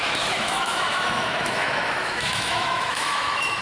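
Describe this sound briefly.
Badminton rackets hitting shuttlecocks in several rallies at once, with scattered sharp thwacks, short high sneaker squeaks on the court floor, and chatter in a large hall.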